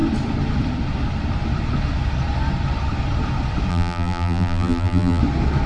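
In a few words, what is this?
diesel locomotive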